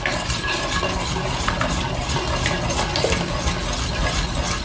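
Wire whisk beating egg whites and condensed milk in a stainless steel pot: a steady soft swishing through the liquid, with a few light clicks of the wires against the pot.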